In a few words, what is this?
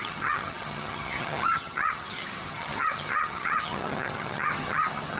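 animal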